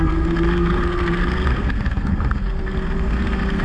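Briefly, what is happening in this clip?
Rotax Max 125cc two-stroke kart engine at racing speed, its pitch climbing steadily on the straights and dropping sharply as the kart brakes into corners, several times over.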